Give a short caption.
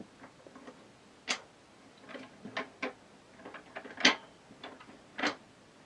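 Lotto barrels slipping off a tilted bowl and dropping into a metal pot: scattered single clicks and clinks, about eight in all.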